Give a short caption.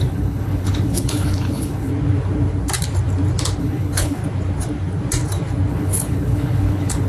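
Scattered light clicks and taps of small hand tools against a smartphone's parts during a repair, a few sharper clicks standing out, over a steady low hum.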